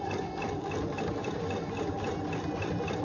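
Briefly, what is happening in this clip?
Sewing machine stitching steadily at an even speed, sewing a straight stitch through folded fabric.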